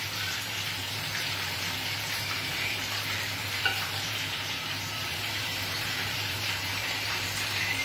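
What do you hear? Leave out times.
Oil sizzling steadily in a frying pan, with occasional clicks and scrapes of a spoon against a pan as mushrooms are served out.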